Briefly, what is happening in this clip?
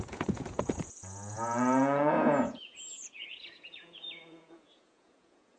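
A patter of rapid, irregular clicks.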